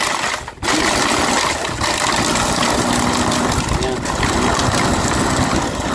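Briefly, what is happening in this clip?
A 200 W electric food chopper with a stainless-steel bowl crushing ice cubes: its motor runs and the spinning blades grind and rattle the ice.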